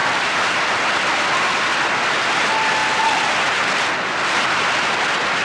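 Audience applauding: dense, steady clapping, with a faint whistle or two.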